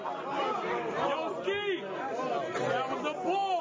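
Several men's voices talking and calling out over one another: crowd chatter with no single clear speaker.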